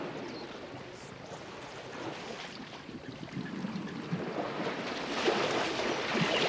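African elephants splashing and wallowing in a shallow muddy waterhole: water sloshing and slapping, growing louder toward the end.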